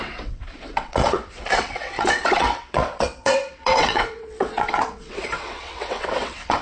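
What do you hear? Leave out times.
Stainless steel mixing bowls clattering and clinking as they are lifted out of a cupboard and set down on a wooden chopping board, among knocks and thunks of kitchen handling and a cupboard door.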